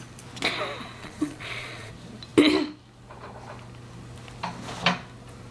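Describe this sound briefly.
Scattered knocks and clattering scuffs.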